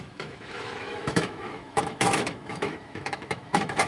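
Metal baking tray sliding onto a wire oven rack, scraping and clattering in a string of sharp clicks and knocks.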